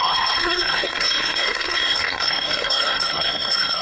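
A small hand bell shaken quickly and continuously, its ringing steady and high-pitched: the traditional 'first bell' rung at the start of the school year.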